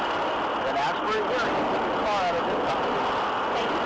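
Indistinct voices talking under a loud, steady background noise.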